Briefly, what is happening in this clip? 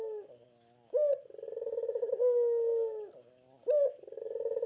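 A Barbary dove (puter) cooing in a deep, bass voice.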